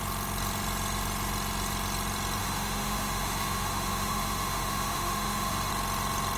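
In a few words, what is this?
air compressor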